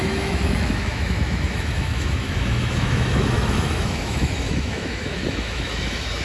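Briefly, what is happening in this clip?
DSB IC3 (class MF) diesel multiple unit moving through the station.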